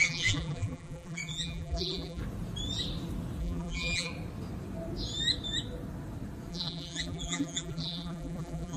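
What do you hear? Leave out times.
Small birds chirping.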